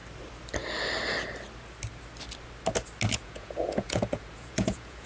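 A few scattered light clicks and taps, with a brief soft rustle about a second in.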